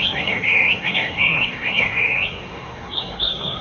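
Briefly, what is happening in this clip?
Small songbirds chirping, a quick run of short, bending chirps repeated many times.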